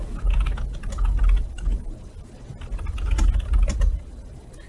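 Typing on a computer keyboard: a run of irregular key clicks, densest in the first couple of seconds, with another flurry a little past the middle and thinning out near the end.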